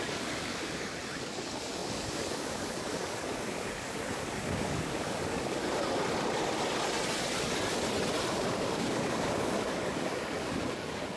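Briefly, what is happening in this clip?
Ocean waves breaking and washing up over a sandy beach.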